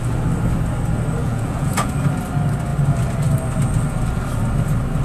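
Inside an LRT Line 2 train slowing into a station: a steady low rumble of the car running on the rails, with a faint whine that falls gently in pitch and a single sharp click about two seconds in.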